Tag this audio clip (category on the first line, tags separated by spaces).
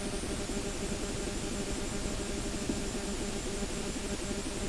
Soundscapes > Nature
phenological-recording data-to-sound natural-soundscape nature modified-soundscape weather-data soundscape artistic-intervention sound-installation alice-holt-forest Dendrophone raspberry-pi field-recording